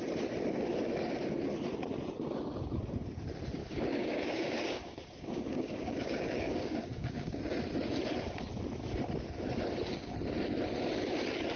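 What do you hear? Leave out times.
Snowboard base and edges sliding and scraping over the snow, with wind on the microphone. The noise drops briefly a few times as the board changes edge between turns.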